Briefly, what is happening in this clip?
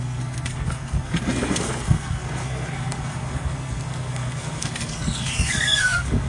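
Jeep 4x4's engine running at low, steady revs as it crawls over rocks.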